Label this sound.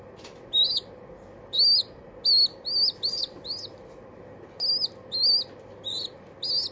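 baby pigeon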